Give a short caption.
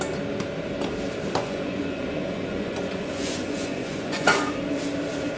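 Steady hum of running kitchen equipment, with utensils and pans clinking and a few sharp knocks.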